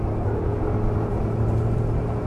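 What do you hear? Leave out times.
Yamaha NMAX v2 scooter's single-cylinder engine running steadily while riding, a low hum with a faint whine that comes and goes, over road noise.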